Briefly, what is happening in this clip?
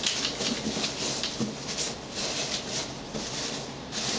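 Spray foam hissing from an aerosol can as it is dispensed into gaps around a packed machine.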